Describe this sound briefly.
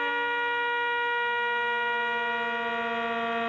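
Sonification of the millisecond pulsars in the star cluster 47 Tucanae.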